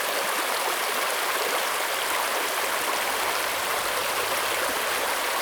中路坑溪, 埔里鎮桃米里, Taiwan - small Stream
small Stream
Zoom H2n MS+XY